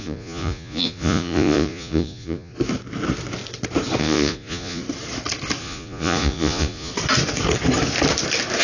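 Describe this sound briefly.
A cardboard box being handled and opened by hand.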